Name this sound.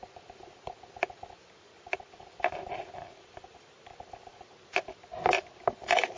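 clicks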